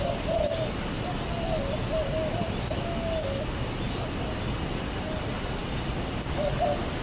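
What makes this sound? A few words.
dove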